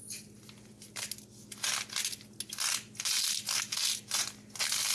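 Hand-twisted salt grinder grinding salt. A run of short grinding bursts starts about a second in and comes several times a second.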